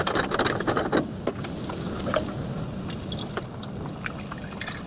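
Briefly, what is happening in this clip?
Water being poured through a plastic funnel into the side water tank of a 7¼-inch gauge miniature live steam locomotive, filling it to test for leaks.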